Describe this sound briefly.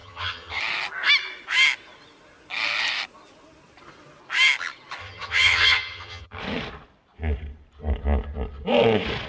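A run of animal sounds: faint crackling display sounds of greater sage-grouse on a lek.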